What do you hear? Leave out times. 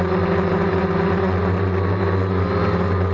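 DJI Phantom quadcopter's motors and propellers whirring steadily, heard from the camera on board the drone. The pitch wavers slightly now and then as the drone manoeuvres.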